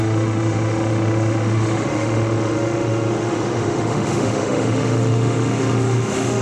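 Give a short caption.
Steady hum of road vehicle engines at highway speed, with several steady tones held above the drone.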